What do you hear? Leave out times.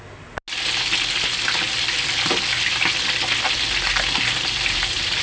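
Whole fish frying in hot oil in a wok.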